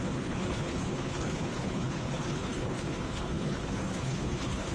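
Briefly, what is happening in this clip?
Steady rush of wind noise from air streaming past a Schweizer SGS 2-32 glider in unpowered soaring flight, even and unchanging throughout.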